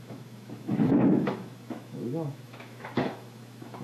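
Xtend & Climb 780P aluminium telescoping ladder being collapsed: a loud sliding clatter about a second in as the sections come down, then a single sharp click near the end as a section closes.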